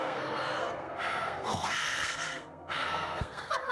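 A person breathing hard after an intense workout: a few loud, breathy exhalations, then a short vocal exclamation with sliding pitch near the end.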